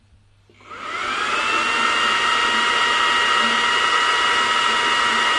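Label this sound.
cooling fan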